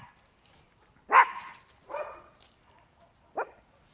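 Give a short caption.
Small dog barking.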